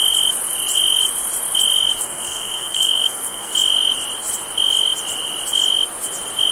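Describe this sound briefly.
Summer night insect chorus.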